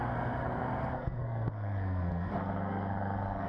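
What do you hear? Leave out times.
Stock exhaust of a Mazda 3 MPS's turbocharged 2.3-litre four-cylinder, heard up close at the tailpipe: a steady drone while cruising.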